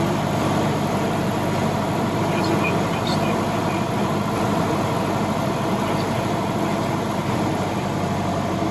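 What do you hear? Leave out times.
Cockpit noise of a 1946 Cessna 140 landing: the small four-cylinder piston engine runs steadily under a rush of wind noise as the plane crosses the threshold and rolls out on the runway.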